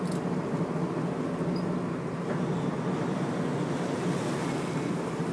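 Sportfishing boat's engines running with a steady hum.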